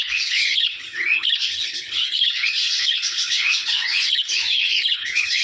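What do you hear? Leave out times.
Budgerigars chattering: a dense, continuous run of warbles, chirps and squawks.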